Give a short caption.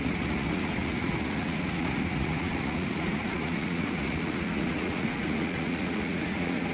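Heavy rain pouring down onto floodwater: a loud, steady hiss.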